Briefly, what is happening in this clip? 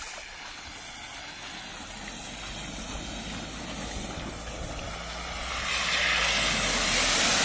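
Mahindra Thar SUV driving through a shallow river crossing: the engine running and water splashing up from the tyres, growing louder as it approaches. It is loudest as it passes close, with a rush of spray.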